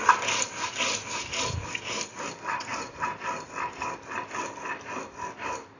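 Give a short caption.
Stone roller (nora) scraped back and forth on a flat stone grinding slab (shil), grinding poppy seeds, mustard seeds and chillies into a wet spice paste.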